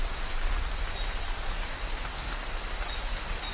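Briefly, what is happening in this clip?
Amazon rainforest night ambience: a steady chorus of insects.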